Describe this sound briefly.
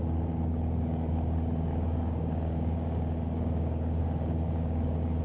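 Piper Archer's four-cylinder Lycoming O-360 engine and propeller at full takeoff power, a steady low drone heard inside the cabin through the takeoff roll, liftoff and initial climb.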